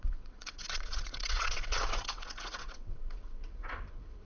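A foil trading-card pack being torn open by hand, the wrapper crinkling and crackling for about two seconds.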